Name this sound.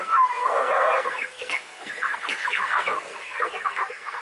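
chicken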